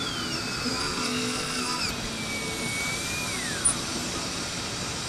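Dental drill handpiece whining as it spins up, holding a high pitch that wavers as the burr shapes the new bridge on the front teeth, then winding down about three and a half seconds in. A steady hiss of suction runs underneath.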